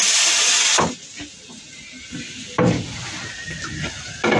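Loud sizzling hiss of food frying in a hot pan that stops abruptly about a second in, followed by a sharp knock and, near the end, a few knocks of a utensil against the pan.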